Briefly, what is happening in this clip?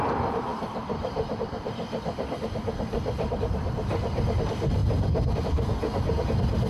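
Fairlie double-engined narrow-gauge steam locomotive Merddin Emrys working a train.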